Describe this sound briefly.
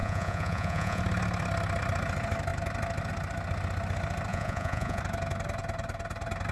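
Diesel engine of an old JCB Model 4 backhoe loader running steadily while the backhoe digs, its note wavering slightly.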